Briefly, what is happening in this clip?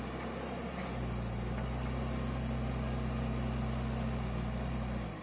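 Diesel engine of a Case backhoe loader working, its speed falling and rising as the loader digs and moves.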